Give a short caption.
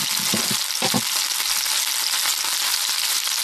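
Food frying in a pan, a loud steady sizzle with clicks and knocks of a utensil stirring.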